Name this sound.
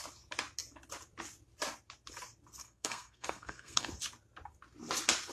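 paper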